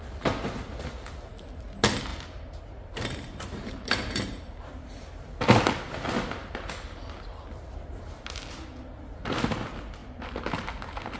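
Small hard parts clicking and clattering as they are picked out of a plastic tub and set down on a workbench, in irregular sharp knocks a second or so apart.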